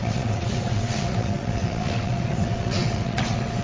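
Steady low machine hum with a thin, constant whine above it, and a single sharp click about three and a half seconds in.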